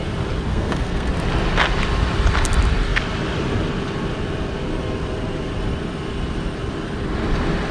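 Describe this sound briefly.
Parked car idling, heard inside the cabin: a steady low rumble with a constant hum.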